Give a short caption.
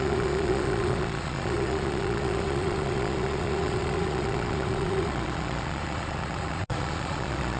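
Truck engine idling steadily.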